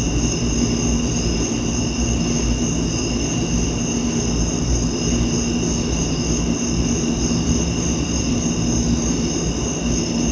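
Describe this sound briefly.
Crickets and other night insects chirring steadily in a chorus at several pitches, over a low, even background hiss.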